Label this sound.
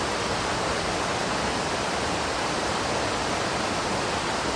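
stream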